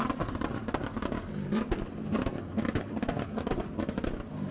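A V8 sports car revving hard and loud, its exhaust firing a rapid stream of pops, crackles and sharp bangs over the rising and falling engine note.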